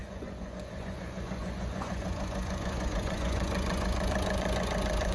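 Volkswagen Golf 6's 1.6 TDI common-rail diesel engine idling roughly with a rhythmic knocking clatter, getting louder through the second half. The mechanic suspects a faulty injector.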